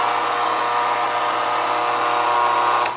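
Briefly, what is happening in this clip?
A steady electric, machine-like buzz that starts abruptly.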